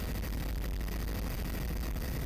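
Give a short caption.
Aircraft engine and cabin noise heard from inside the cabin in flight: a loud, steady deep drone with a few faint steady whining tones over it.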